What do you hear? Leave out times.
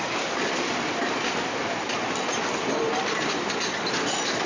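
Budd-built stainless-steel passenger cars of VIA Rail's The Canadian rolling past over rail joints and switches, the wheels clicking and knocking in an uneven clickety-clack over a steady rumble of running gear.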